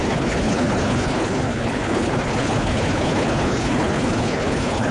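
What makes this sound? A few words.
river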